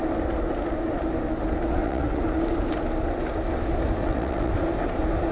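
Electric mountain bike riding uphill: its motor drones at a steady pitch, over a low rumble of wind on the microphone.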